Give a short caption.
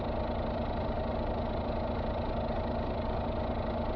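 2015 Volvo D13 inline-six diesel engine idling steadily.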